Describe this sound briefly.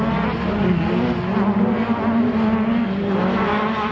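Race car engines revving hard through the gears as cars lap the circuit, their pitch climbing and dropping over and over.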